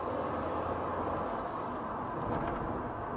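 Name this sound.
car horn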